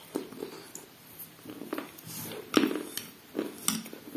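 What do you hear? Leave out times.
A person chewing a mouthful of chalk and clay pieces soaked in milk close to the microphone: a few faint clicks.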